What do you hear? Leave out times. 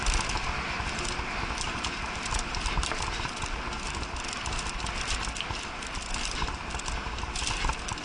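Mountain bike ridden fast along a dirt forest trail. The tyres roll with a steady rattle of small clicks and knocks over the bumps, and wind rumbles on the microphone.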